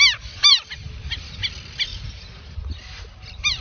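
Southern lapwing (quero-quero) giving harsh, repeated alarm calls: two loud ones close together in the first second, then fainter calls every so often. The bird is agitated at a person close by, with a chick that is said to be nearby.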